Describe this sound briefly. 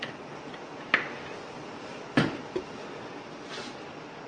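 Kitchen handling noises: a few short, sharp clicks and knocks as a cream bottle is set aside and a spoon is picked up to stir a steel soup pot.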